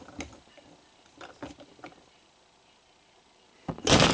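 Plastic toy motorcycles being handled on a tabletop, with a few light clicks and taps, then a louder clatter about four seconds in as a toy falls over.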